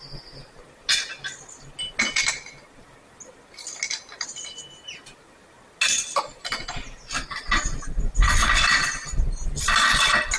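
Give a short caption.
Metal clinking and rattling from a loaded push sled: scattered knocks and clinks.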